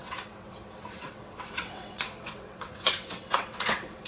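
Plastic packaging crackling and clicking as a phone cover is handled and slid out of its clear plastic sleeve. The crackles start sparse and grow thicker about halfway through.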